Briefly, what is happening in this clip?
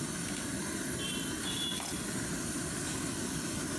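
Steady roar of a pressure stove's burner under a flat iron griddle.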